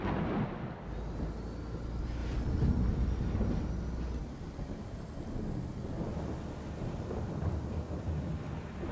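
Thunder rumbling over the noise of rain and choppy sea in a storm, with a deep rumble through the first half and louder surges about half a second in and near the end.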